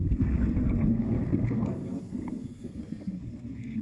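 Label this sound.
scuba bubbles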